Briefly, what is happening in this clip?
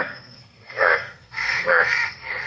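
A chorus of male Indian bullfrogs croaking their breeding calls after rain.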